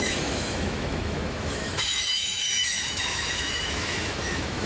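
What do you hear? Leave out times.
Freight train cars of boxcars and hoppers rolling past, with steady wheel rumble and rail clatter.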